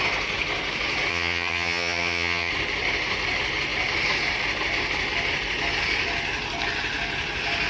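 Noto Railway diesel railcar's engine running while the car stands, with a steady high-pitched buzz over it.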